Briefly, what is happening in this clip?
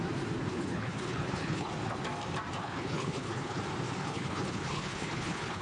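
Steady traffic noise of a busy city street.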